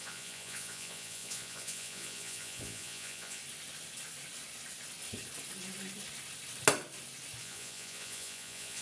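A cleaver chops into a bamboo shoot on a thick wooden chopping block. There is one sharp, loud strike about six and a half seconds in, with a few faint knocks before it, over a steady background hiss.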